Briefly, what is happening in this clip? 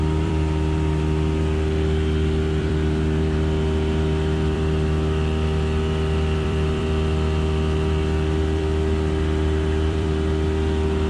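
A 40 hp two-stroke outboard motor running under way.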